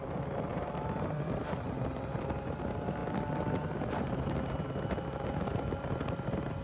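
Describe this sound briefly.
Ford Fiesta WRC's turbocharged 1.6-litre four-cylinder engine running at fairly steady revs, heard from inside the stripped rally car's cabin on the road.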